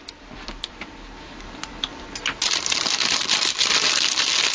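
Clear plastic bag of small metal mounting parts crinkling as it is handled. Quiet for the first couple of seconds apart from a few light clicks, then loud, continuous crinkling from about halfway through.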